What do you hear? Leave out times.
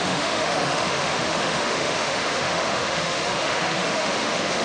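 AV-8B Harrier's Rolls-Royce Pegasus turbofan at hover power during a vertical landing: a loud, steady rushing jet noise that holds level throughout.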